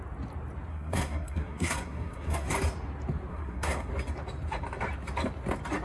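A cat eating canned tuna from a dish, with irregular wet chewing and smacking clicks that come thickest about one to three seconds in. A steady low rumble runs underneath.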